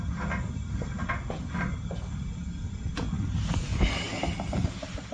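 Light handling noises from the gas heater's control knob being taken apart: a few scattered small clicks and knocks, with a brief rustle about three and a half seconds in, over a low steady background rumble.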